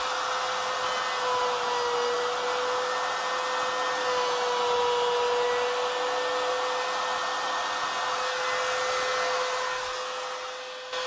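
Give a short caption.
Laminate trimmer with an offset base running at full speed, a steady high whine, its bit trimming protruding wooden screw-hole plugs flush with the surface.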